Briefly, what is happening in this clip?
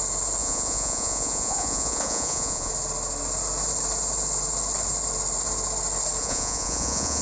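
Iveco side-loader garbage truck driving past.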